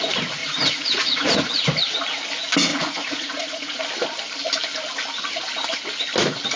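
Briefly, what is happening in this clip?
Two dogs play-fighting.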